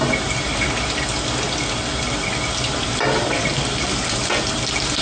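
Bread balls deep-frying in a pan of oil: a steady bubbling sizzle, with two light clicks of a fork against the pan as the balls are turned, one a little after three seconds and one about four and a half seconds in.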